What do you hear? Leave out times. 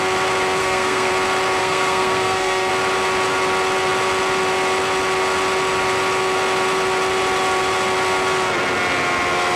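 Sport motorcycle's engine held at high revs at motorway speed, a steady high-pitched drone.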